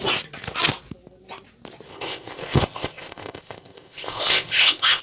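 Knocks and rubbing of a handheld phone being swung about, with one heavier thud about two and a half seconds in and a child's breathy vocal sounds near the end.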